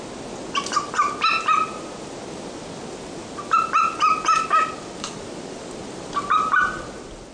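Golden eagle calling: three runs of short, pitched notes in quick succession, about half a second in, around three and a half seconds in and a brief one near the end, over a steady recording hiss that fades out at the close.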